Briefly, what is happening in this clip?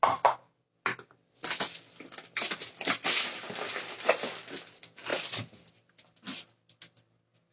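A paper bag crinkling while dry grains are poured from it into a plastic measuring cup and tipped into a small pot: rustling and pouring hiss with small knocks, in spells with short pauses.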